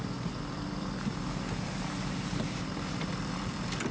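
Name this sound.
aircraft engine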